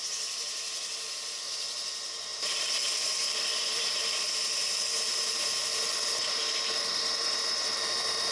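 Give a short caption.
Drill press running, spinning a wooden wrench handle while sandpaper is pressed against it.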